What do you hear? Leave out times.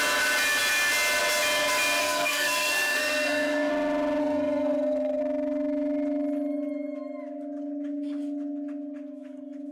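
Large church bells ringing very loud at close range in the belfry, a dense clash of tones.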